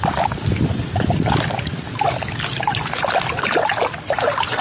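Hands sloshing a plastic toy mask around in a basin of muddy water: irregular splashing and swishing water.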